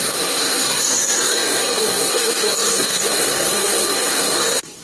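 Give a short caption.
Electric drill running with a twist bit cutting into a metal cylinder held in a lathe chuck, drilling holes at the edge of the bore to form a keyway.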